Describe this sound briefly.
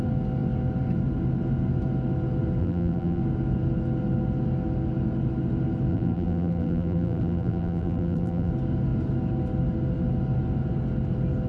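Steady drone inside a Boeing 737 passenger cabin on the ground: a low hum with several held, unchanging tones above it, from the aircraft's air and power systems running before takeoff.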